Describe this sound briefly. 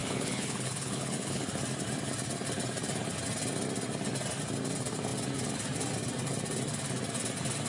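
Motorcycle engines idling steadily amid crowd chatter.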